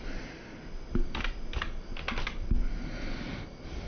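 Computer keyboard typing: a handful of short keystroke clicks between about one and three seconds in.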